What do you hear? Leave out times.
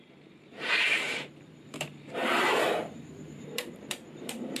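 Small neodymium magnet balls clicking as they snap against each other, in irregular sharp ticks, with a few longer rattling slides as rows and sheets of balls are pushed and reshaped by hand.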